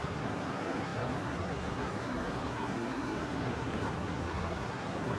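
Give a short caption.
River water rushing and rippling over rocks in a shallow run, a steady even rush.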